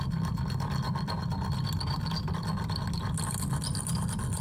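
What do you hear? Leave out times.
Ice and sodium chloride solution being stirred in a small glass beaker: a thin rod scrapes and clinks rapidly against the glass and the ice.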